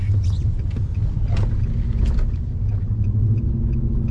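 Truck engine running with a low rumble as the truck pulls away, heard from inside the cab, with a few sharp knocks and clicks early on and a steady low hum joining a little past halfway as it gets under way.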